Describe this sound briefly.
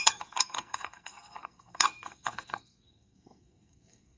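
Metal clinking and rattling as a diamond cutting disc, flange washer and bolt are fitted onto the arbor of a hand circular saw, with some knocks leaving a short metallic ring.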